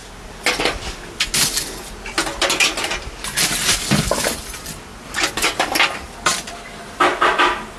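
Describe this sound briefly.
Metal tongs clinking against sheet-metal buckets as lumps of charcoal are picked up and dropped onto a grate, in irregular clusters of sharp clinks and clatters.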